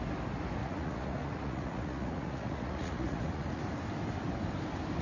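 Steady noisy rumble of wind buffeting the phone's microphone, with the wash of surf breaking along the shore.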